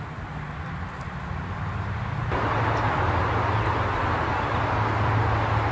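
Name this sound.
golf club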